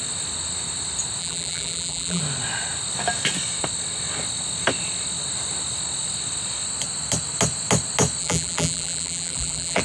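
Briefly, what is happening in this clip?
Hand-tool work on a wooden pole wall: runs of quick scraping strokes early on.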